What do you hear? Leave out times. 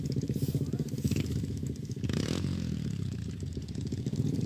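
Trail motorcycle engine revving hard in repeated bursts, its pitch rising and falling as a rider works up a steep dirt hill climb.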